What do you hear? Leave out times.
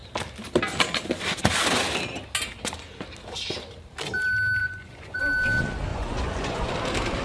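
Knocks and rattles of a metal hand truck being handled on concrete.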